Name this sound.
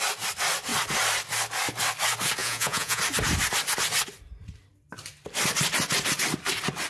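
scrub brush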